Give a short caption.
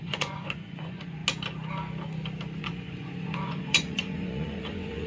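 Hand tools clinking and clicking irregularly on metal as the bolts of a motorcycle front disc brake caliper are refitted, over a steady low hum.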